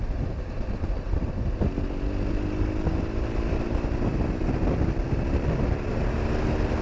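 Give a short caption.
BMW R1200GS flat-twin engine accelerating hard to overtake a car.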